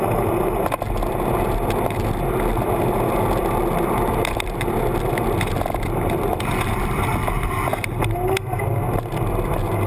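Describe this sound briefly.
Bicycle front tyre rolling on asphalt, picked up by a camera mounted on the fork: a steady road rumble and hiss with many short knocks and rattles from bumps.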